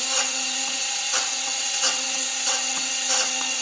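Dremel rotary tool with a grinding stone running at a steady pitch, its speed set through a variac, with a brief grinding scrape about every two-thirds of a second as it is pressed down onto one bandsaw blade tooth after another.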